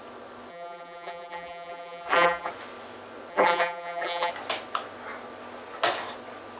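Kitchen handling of a small metal sugar canister: one sharp knock about two seconds in, then a run of clattering metal clinks and knocks as the canister is set on the counter and its lid taken off, with one more knock near the end.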